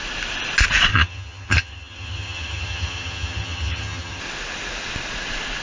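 A sharp knock a little over half a second in and a smaller click about one and a half seconds in, over a faint steady hiss.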